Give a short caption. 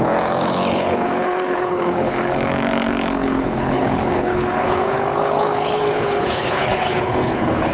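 Several racing trucks' engines running hard around a short oval track. The overlapping engine notes rise and fall as the trucks lap and pass.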